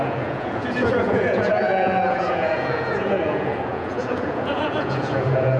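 A man speaking into an interview microphone, over a steady low background hum.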